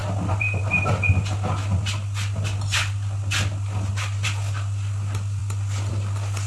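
A steady low hum, with scattered faint clicks and rustles and a few short high chirps between a half and one and a half seconds in.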